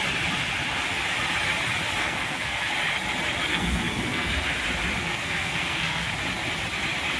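Suburban EMU train running alongside a station platform, heard from its open doorway: a steady rumble of wheels on the rails with an even hiss over it.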